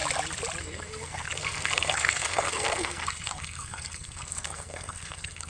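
Rice stalks rustling and crackling as they are cut and gathered by hand, busiest over the first half and then easing off.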